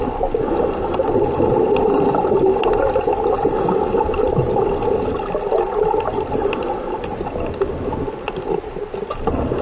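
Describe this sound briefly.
Muffled underwater rumbling and water movement picked up by a camera in its waterproof housing while the snorkeler dives.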